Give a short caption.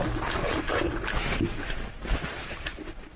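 Close-miked biting and chewing of zucchini.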